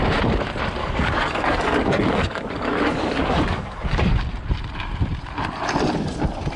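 Wind buffeting the microphone and water rushing along a small open sailing boat's hull. There are irregular knocks and rustles as the fallen action camera shifts about on the cockpit floor.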